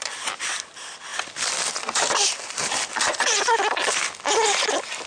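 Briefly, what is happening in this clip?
Crinkling and rustling of foil-jacketed flex duct being pushed and handled, with scattered light knocks and clicks.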